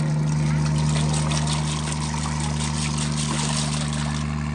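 A motor running steadily with a low hum, over splashing as feed pellets are tossed into the river and pangasius catfish thrash at the surface to feed. The splashing drops off sharply near the end while the motor runs on.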